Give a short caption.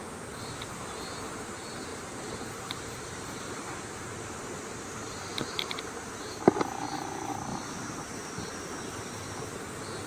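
A steady insect chorus shrills through the forest.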